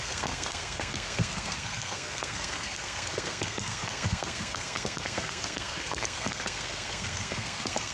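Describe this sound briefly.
Rain falling steadily on wet forest foliage, with many separate drops ticking close by.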